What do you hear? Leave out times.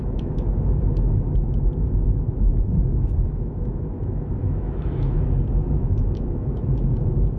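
Road and tyre noise inside the cabin of a Tesla Model 3 cruising at about 30 mph: a steady low rumble with no engine note.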